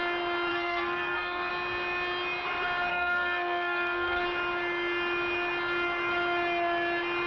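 Hyper Tough 2.1-amp oscillating multi-tool running, loud and steady, its scraper blade scraping linoleum off a wood subfloor. The buzz holds one pitch throughout while its upper overtones come and go as the blade bears on the floor.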